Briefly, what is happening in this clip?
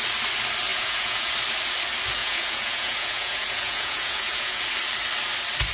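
Bracken fern, onion and rice sizzling as they stir-fry in a nonstick frying pan, with a spatula scraping and tapping the pan as it stirs.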